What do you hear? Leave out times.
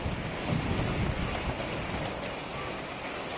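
Steady rain falling and pattering on the building and the wet ground, with irregular low rumbles now and then.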